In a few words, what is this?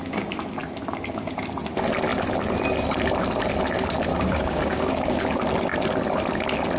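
boiling curry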